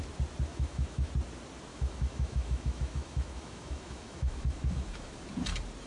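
A stamp tapped again and again on an ink pad to ink it: soft, quick thumps, about four or five a second, in several short runs, with a sharper click near the end.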